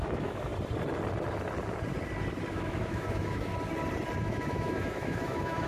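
Several tractor engines running together, with vehicle horns sounding as steady tones from about two and a half seconds in.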